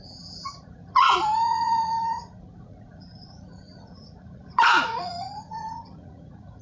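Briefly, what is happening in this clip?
Dog whimpering and whining.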